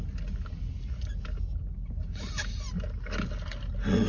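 Root beer being sipped through a plastic straw against a steady low car-cabin hum, with small clicks from the cup. About four seconds in there is a short, louder breathy exhale.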